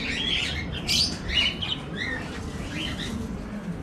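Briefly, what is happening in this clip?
Cockatiels and lovebirds chirping and squawking.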